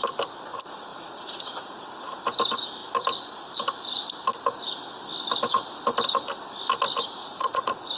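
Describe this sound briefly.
Small birds at a sunflower-seed feeder: repeated short high chirps, over a steady run of sharp clicks and taps from beaks pecking and cracking seeds on the tray and perch.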